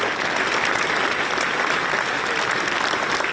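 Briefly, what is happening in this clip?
A large crowd applauding: dense, steady clapping from many hands.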